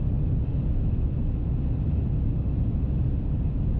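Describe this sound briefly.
Cab noise of a Dodge Ram 1500 with the 5.7 HEMI V8 at motorway speed: a steady low drone of engine, tyres and wind as the truck slowly gains speed.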